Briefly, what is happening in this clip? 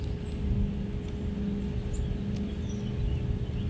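Outdoor ambience: a steady low rumble, with faint, short high bird chirps scattered through.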